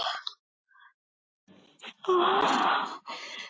Speech > Solo speech
Sexy Persian female moaning while having sex